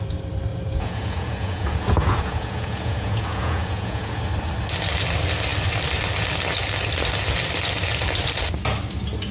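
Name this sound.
frying pan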